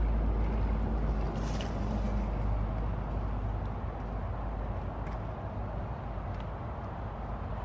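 Hard wheels of a suitcase rolling over concrete and asphalt, a steady rumble that fades as the case is pulled away. A short sharp clatter about one and a half seconds in fits the case dropping off the walkway kerb into the car park.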